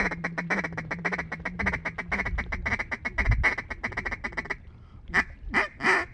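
Mallard duck call blown in a fast feeding chuckle, about nine clicky notes a second, breaking off about four and a half seconds in; then a short run of five louder quacks near the end.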